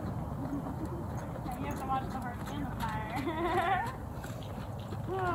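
A mustang whinnies with a quavering call about two and a half seconds in, and again near the end, over hoofbeats on dirt.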